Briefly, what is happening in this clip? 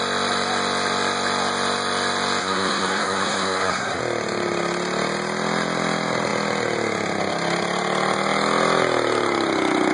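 Small engine of a Snapper stump grinder running while being fed transmission fluid, which it keeps burning instead of dying. Its speed holds steady for a while.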